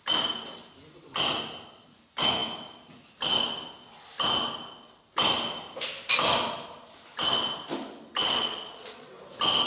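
Hammer striking metal in a steady series of about one blow a second, each blow ringing out and fading before the next.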